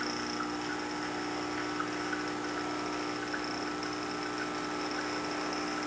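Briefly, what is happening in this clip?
Briel ES62AF espresso machine's vibratory pump running steadily with an even hum while it pushes water through the coffee puck, pulling an espresso shot.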